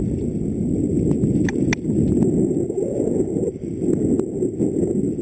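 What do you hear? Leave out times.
Mountain bike descending a dirt forest trail, heard from a helmet-mounted camera: a constant low rumble of wind on the microphone and tyres over dirt.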